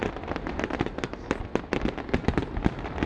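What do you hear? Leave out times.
Fireworks display in a dense, continuous barrage.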